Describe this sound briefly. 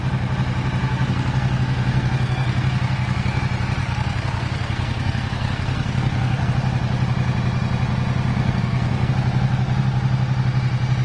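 Ducati XDiavel S's 1262 cc Testastretta L-twin, just started, idling steadily.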